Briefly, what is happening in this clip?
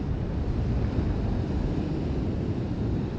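Wind buffeting a GoPro's microphone as the mountain bike rolls along, a continuous low rumbling rush.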